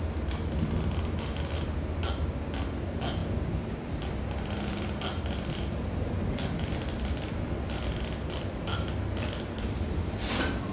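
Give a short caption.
PTFE thread-seal tape being pulled off its roll and wound onto a brass threaded fitting: a run of short, irregular crinkling rustles and clicks. A steady low hum runs underneath.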